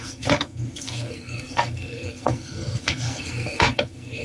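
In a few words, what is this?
forks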